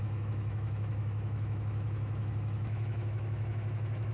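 Steady low drone of a semi truck's diesel engine and road noise, heard inside the cab while driving.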